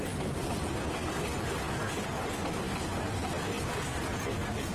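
Container freight train's flatcars rolling past close by: a steady, loud rumble of steel wheels on the rails with repeated clickety-clack from the wheels crossing rail joints.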